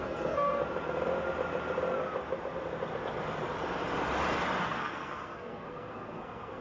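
Electric trolleybus passing close by in city traffic: a steady whine over the first couple of seconds, then a rush of noise that swells to a peak about four and a half seconds in and fades.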